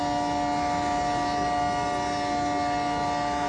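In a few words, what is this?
train horn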